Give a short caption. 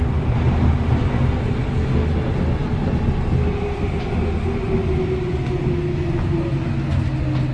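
Tokyo Metro Hibiya Line subway train heard from inside the car as it brakes into a station.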